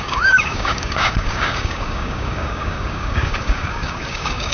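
Shallow sea water sloshing and splashing around wading legs, with distant beach voices; a small child gives a brief high squeal about half a second in, and there is a sharp tap a little over a second in.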